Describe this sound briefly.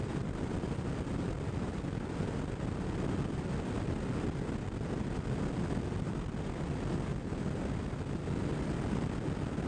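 Motorcycle at steady cruising speed: wind noise over the microphone, with engine and tyre noise underneath, unbroken throughout.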